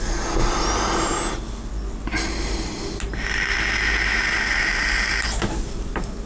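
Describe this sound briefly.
An e-cigarette being puffed: two stretches of soft airy hiss from drawing through the device and exhaling.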